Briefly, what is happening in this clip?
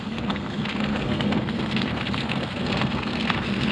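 Gusty wind buffeting the microphone.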